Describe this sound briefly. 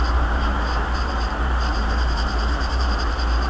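Felt-tip marker scribbling on sketchbook paper in quick, short scratchy strokes as it fills in a solid black area.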